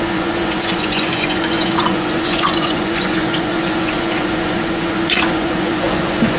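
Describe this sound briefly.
Liquid poured into a glass beaker over small steel parts: a faint trickle and splash with a few light drips and ticks.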